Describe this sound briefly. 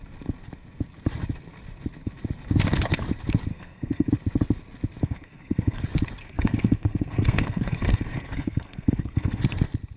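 Mountain bike ridden fast down a dirt singletrack: the bike rattling and clattering over bumps, with tyre noise and a low wind rumble on the microphone that swell in louder stretches.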